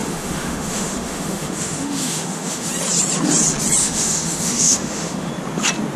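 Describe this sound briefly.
Handling noise from pole fishing: a steady rubbing and scraping as the pole is shipped back to bring in a hooked fish.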